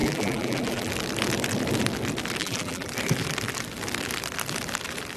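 Heavy rain falling steadily, its drops pattering as dense fine ticks on an umbrella held over the microphone, with one sharper tap about three seconds in.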